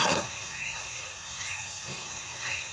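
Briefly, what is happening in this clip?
Steel scissors snipping grosgrain ribbon.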